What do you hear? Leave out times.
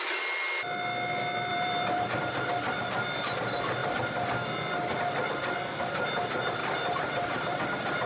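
Forging press running with a steady whine and dense rapid clicking as a red-hot pattern-welded steel billet is squeezed between its dies.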